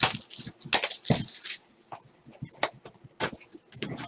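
Plastic shrink wrap on a Topps Finest trading-card box crinkling and tearing as it is stripped off, in a quick run of loud crackles. A few quieter crackles and rustles near the end as the cardboard box is opened.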